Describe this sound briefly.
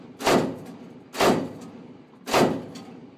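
A tank's coaxial machine gun firing.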